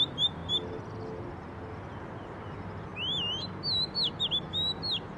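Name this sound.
bird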